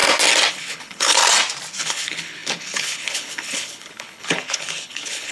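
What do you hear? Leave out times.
Paper being handled and torn along a tear ruler: light rustles and clicks.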